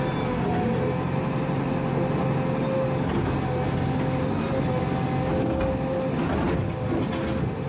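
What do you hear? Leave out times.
JCB backhoe loader's diesel engine running under hydraulic load with a steady whine, as the backhoe bucket breaks into a brick wall.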